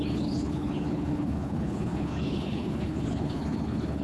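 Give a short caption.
Several birds singing and chirping, short calls and trills scattered all through, over a steady low rumble.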